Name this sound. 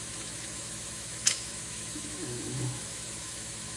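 garlic press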